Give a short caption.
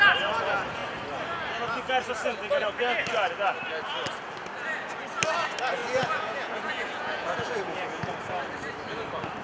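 Footballers calling and shouting to each other during a minifootball match, with the sharp thud of the ball being kicked several times.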